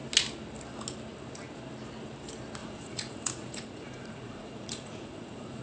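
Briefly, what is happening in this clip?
Crab leg shells cracking and snapping as they are broken apart and picked open by hand, with close-up eating sounds.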